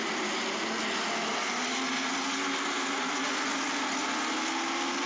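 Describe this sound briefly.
A pack of Legends race cars running at speed on the track, their Yamaha four-cylinder motorcycle engines blending into a steady drone. The engine notes drift up and down in pitch as cars go by.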